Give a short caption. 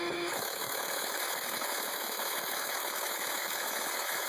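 DeWalt cordless impact wrench hammering an impact-rated hole saw through a steel enclosure top of two 1/8-inch layers.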